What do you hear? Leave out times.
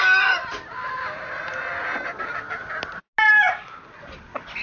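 Chickens calling.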